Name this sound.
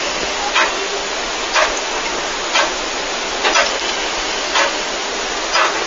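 clock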